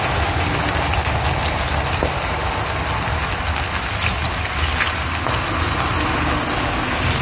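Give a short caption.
Eggplant slices frying in olive oil in a stainless steel pan: a steady sizzle with scattered small crackles and pops.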